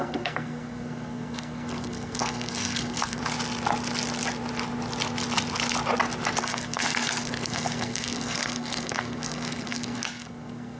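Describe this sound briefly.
Clear plastic bag around a manual crinkling and rustling as it is handled and pulled out of a mesh pocket, ending in a click. A sharp knock.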